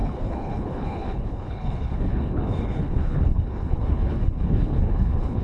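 Paragliding variometer beeping in short, evenly spaced tones, about two a second, the audio sign that the glider is climbing in lift; the beeps stop a little past halfway. Steady wind rushing over the microphone underneath.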